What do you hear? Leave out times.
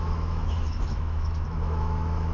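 Turbocharged VW Gol's engine and drivetrain running steadily, heard from inside the cabin, with a constant roaring drone from a failing gearbox. The owner puts it down to wear of the crown-and-pinion and the gears inside the gearbox.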